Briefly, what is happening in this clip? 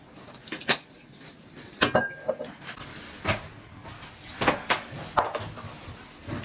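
Light clicks and knocks of tableware being handled on a dining table, such as glasses, cups and a bottle being set down, about nine sharp taps spread out with pauses between them.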